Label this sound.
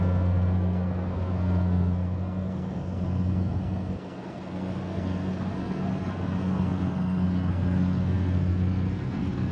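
tractor engine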